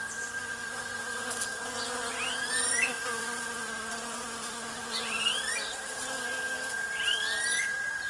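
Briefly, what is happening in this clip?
Many bees buzzing around a flowering tree.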